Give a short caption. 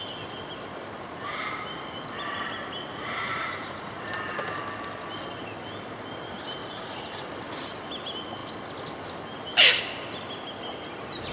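Wild songbirds calling: scattered chirps and whistled notes.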